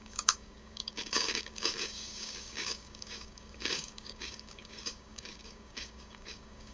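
Crisp crunching and chewing of nori-wrapped rice crackers (nori maki arare), a scatter of short, sharp crunches, with the snack bag crinkling as a hand reaches into it.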